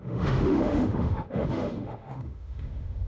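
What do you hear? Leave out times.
The Metro-Goldwyn-Mayer lion's recorded roar.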